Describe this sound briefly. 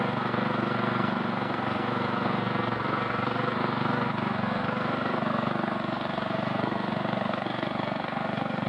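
Small garden-tractor engine running steadily while the tractor plows snow with a front blade.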